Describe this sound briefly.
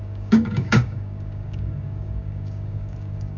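Scattered light clicks and clinks of metal tools and cracked glass.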